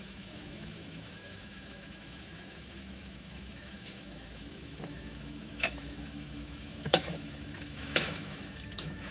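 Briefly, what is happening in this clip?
Water boiling in a metal wok around a block of instant noodles: a steady bubbling hiss.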